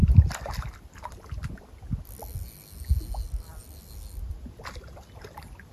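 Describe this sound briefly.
Water sloshing and splashing in short, irregular bursts, over low rumbling on the microphone.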